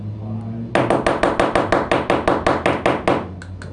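Fly-tying hair stacker rapped repeatedly on the table, about fourteen quick, even knocks at roughly six a second starting about a second in, then a few lighter taps near the end: evening up the tips of a clump of deer hair for a wing.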